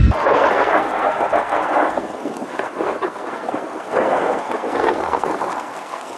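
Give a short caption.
Thunderstorm.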